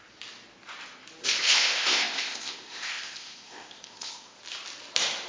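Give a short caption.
Clear plastic film crinkling and rustling as gloved hands handle it, in irregular bursts.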